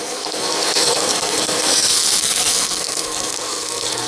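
Chopped bell peppers, onion and garlic sizzling in hot oil in a nonstick pan, with a few light clicks. The sizzle swells louder for about a second midway, then settles back.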